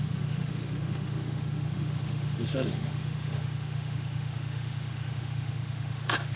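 Tuk tuk's engine running under way as a steady low drone, heard from inside the open passenger cabin. A brief voice comes about halfway through, and a sharp click about a second before the end.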